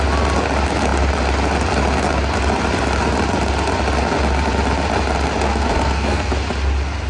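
Aerial fireworks crackling in a dense, continuous barrage over a steady low rumble, easing slightly near the end.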